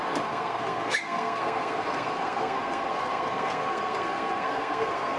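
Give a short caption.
Metal lathe running at a steady whine, its spindle turning a collet blank while a twist drill in the tailstock chuck drills the bore just under 6 mm. Three short sharp ticks break in along the way.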